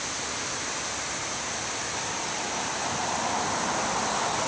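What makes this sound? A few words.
road traffic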